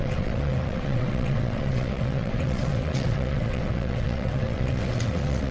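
Steady low mechanical hum with a faint steady tone riding on it, and two faint ticks about two and a half and four and a half seconds in.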